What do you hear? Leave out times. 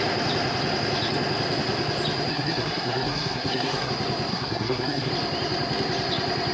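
Small motorbike engine idling nearby, a steady fast even pulse that runs on without change.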